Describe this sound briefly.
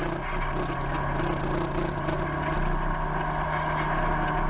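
Polaris RZR side-by-side's twin-cylinder engine running at a steady pace, heard from inside the cab, with the rumble and rattle of the ride over the trail.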